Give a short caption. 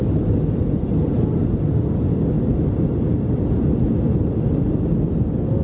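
Airbus A321 cabin noise in flight: a steady, deep roar of the jet engines and the rushing air, heard inside the cabin by a window seat.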